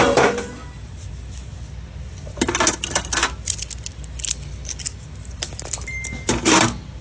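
Small metal tools and bike parts rattling and clinking as they are rummaged through in a metal toolbox. The clinking comes in several bursts, loudest right at the start and again about a second before the end.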